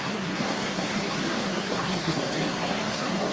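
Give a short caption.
Steady, even outdoor background hiss with a few faint ticks.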